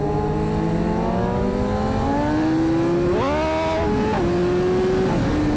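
BMW S1000RR's inline-four engine through an Akrapovič exhaust pulling hard under full acceleration, with wind rush. The note climbs steadily, then jumps and drops in pitch a few times in the second half as the gears change.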